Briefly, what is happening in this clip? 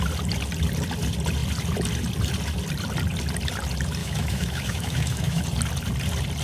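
Water trickling steadily, with a low rumble underneath.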